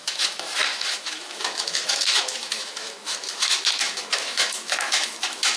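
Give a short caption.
Rolled sandpaper rubbed by hand over the coped end of primed MDF base trim, smoothing the coping-saw cut.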